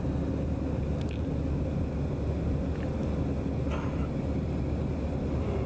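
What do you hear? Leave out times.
Steady drone of an airliner's engines and rushing air, heard inside the passenger cabin, with a few faint ticks.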